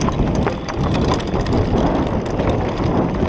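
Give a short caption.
Downhill mountain bike rolling fast over a rough dirt and gravel trail, heard from a camera mounted on the rider: a constant rattle and clatter of the frame, chain and tyres over bumps, over a low rumble.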